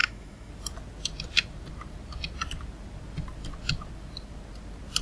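Computer keyboard typing: a dozen or so light, irregularly spaced keystroke clicks as a short word is typed out.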